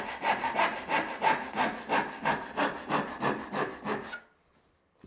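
Disston back saw, not yet sharpened, crosscutting a 3/4-inch fir board with heavy strokes, about three a second, stopping about four seconds in. A faint knock follows near the end.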